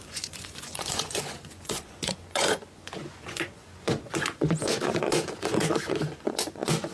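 Soft cloud-type slime being squeezed and pressed by hand in a glass bowl, giving off irregular sharp clicks and pops as air pockets in it burst, several a second.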